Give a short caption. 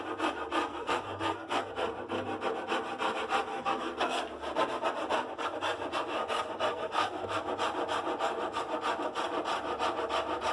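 A loud, steady rasping noise made of fast, evenly repeated scraping strokes that keeps going without a break.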